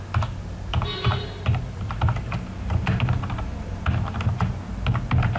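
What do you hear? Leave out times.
Typing on a computer keyboard.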